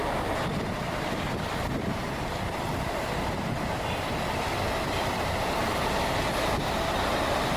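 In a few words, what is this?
bus engine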